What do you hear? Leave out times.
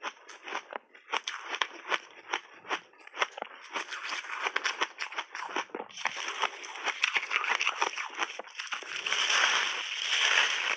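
Crunchy ice being bitten and chewed close to a clip-on microphone.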